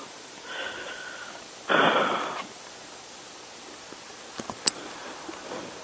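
Close, faint breathing at the microphone, with one louder exhale about two seconds in, and two small clicks near the middle.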